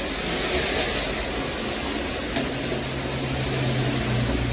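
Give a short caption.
Traffic on a rain-soaked street: tyres hissing through the wet road as vehicles pass, over a steady wash of noise and a low engine hum that comes and goes.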